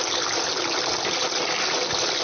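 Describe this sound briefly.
Freshly added raw chicken feet deep-frying in a wok of hot oil: a steady, dense sizzle with fine crackling.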